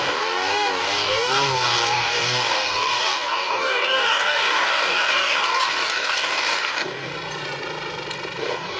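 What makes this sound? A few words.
motorcycle engine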